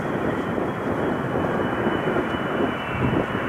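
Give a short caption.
Boeing 777-300ER's General Electric GE90 jet engines at approach power as the airliner flares to land, a steady rushing noise with a faint high whine.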